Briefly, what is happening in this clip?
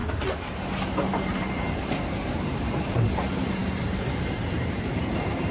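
Aircraft boarding ambience: a steady low hum of cabin air and ventilation, with other passengers' voices and a few sharp knocks.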